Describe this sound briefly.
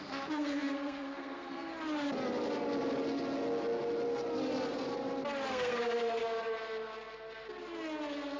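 1970s Formula One race car engines at high revs, several cars together. Their engine notes drop sharply in pitch several times.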